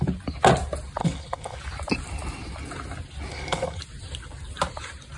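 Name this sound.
cat eating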